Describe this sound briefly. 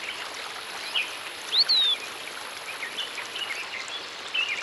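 Birds chirping in short, scattered calls and quick sweeping notes over a steady outdoor hiss, with a faint, very high sound that comes and goes.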